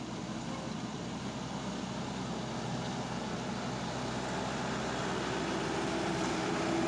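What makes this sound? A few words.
backhoe loader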